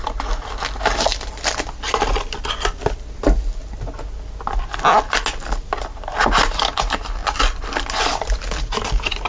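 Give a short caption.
Clear plastic wrapping on a 2016 Topps Triple Threads baseball card pack crinkling and tearing as it is peeled off by hand, in irregular bursts of rustling.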